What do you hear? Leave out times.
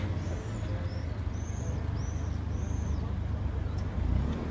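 Street traffic ambience: a steady low rumble of road vehicles.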